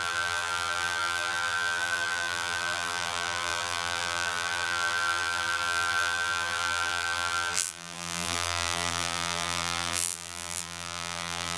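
Stick welding with an engine running steadily beneath it. A steady high whine holds until about seven and a half seconds in, when a sharp crack cuts it off and the engine note dips and climbs back. A second brief crackle comes about two and a half seconds later, as the rod is struck again.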